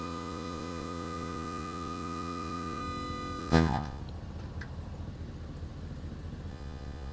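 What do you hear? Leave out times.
Steady low rumble of a truck engine idling.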